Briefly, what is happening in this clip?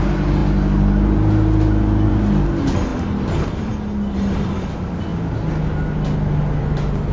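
Alexander Dennis Enviro200 single-decker bus heard from inside the saloon: its diesel engine idles at a stop.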